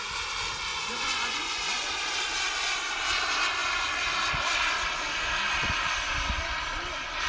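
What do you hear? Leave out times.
Xicoy X-45 model gas turbine of an RC jet running in flight, a steady whine and hiss from the airborne model.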